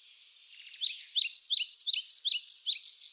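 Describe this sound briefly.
Birds singing.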